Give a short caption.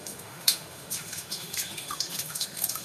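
Groundnut oil poured from a plastic bottle into an empty stainless steel pot.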